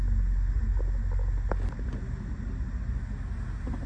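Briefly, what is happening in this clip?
Hotel room heater running with a steady low hum and rumble.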